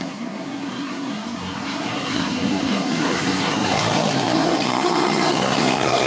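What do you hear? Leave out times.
Small racing engines of several minibikes running hard on a dirt oval, their pitch rising and falling as they pass and as the riders throttle on and off through the turns.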